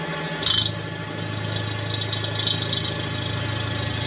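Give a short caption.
Milling machine spindle running with a twist drill boring into a brazed-up cast-iron cylinder head, the metal cutting hard.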